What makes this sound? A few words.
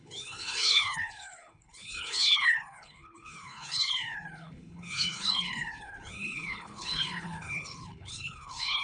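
kitten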